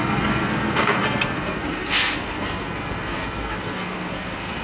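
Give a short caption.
Diesel shunting locomotive's engine running and growing louder.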